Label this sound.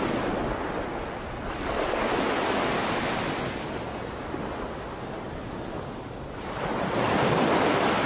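ocean waves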